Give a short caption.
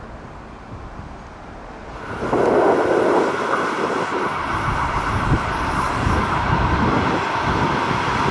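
A freight train hauled by an ÖBB class 2070 diesel locomotive passing close by, its wheels running on the rails.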